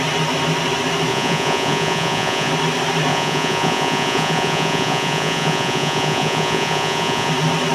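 Metal lathe running with its spindle turning a round bar in the chuck, a steady hum and whine from motor and gearing, with no cut being taken.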